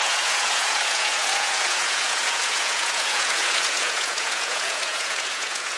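Studio audience applauding, the clapping dying down gradually toward the end.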